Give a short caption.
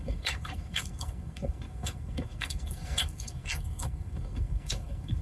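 Close-up chewing of a crispy fried chicken strip: soft, irregular crunches and mouth clicks, with a low steady hum underneath.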